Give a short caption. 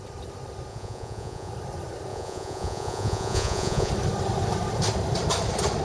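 Electric city tram passing close by.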